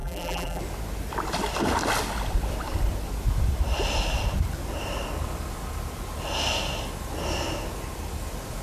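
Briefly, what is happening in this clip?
Heavy breathing of an angler playing a hooked carp.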